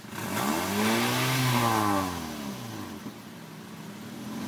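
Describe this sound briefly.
2008 Toyota Yaris's 1.5-litre four-cylinder engine, with variable valve timing, being revved from idle again and again. There are about seven or eight rises and falls in pitch.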